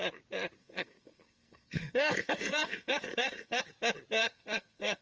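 A man laughing in quick repeated bursts, about three to four a second. One run dies away about half a second in, then a louder fit of laughter starts about one and a half seconds in and tapers off near the end.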